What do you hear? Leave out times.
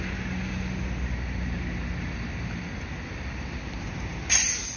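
Steady low running noise from a tyre air inflator while a car tyre is filled.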